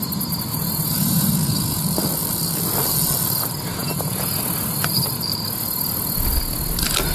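Steady high chorus of crickets or other insects chirring in the grass. A few faint ticks come through, and there is one sharp click about six and a half seconds in.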